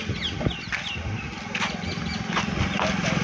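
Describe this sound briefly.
Birds chirping in short, quick falling calls, among scattered light clicks and knocks.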